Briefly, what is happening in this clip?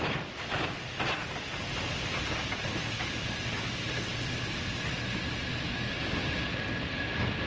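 Large jet aircraft's turbofan engines running with a steady rushing noise and a high whine.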